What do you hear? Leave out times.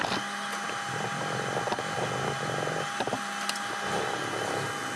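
Hand sanding of a wooden knife handle with a small piece of sandpaper held in the fingertips: repeated back-and-forth scratchy rubbing strokes. A steady hum runs underneath.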